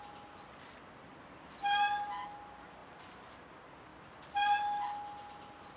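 Rhythmic squeaking from the horse ride as it rocks back and forth. A short high squeak alternates with a longer, lower squeak, roughly every second and a half.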